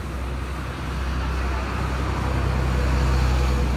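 Komatsu forklift engine running under load, a steady low drone that grows louder about halfway through as the forklift pulls by chain on a block of ironwood too heavy for it to drag out easily.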